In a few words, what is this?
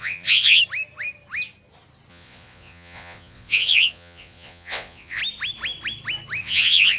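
songbird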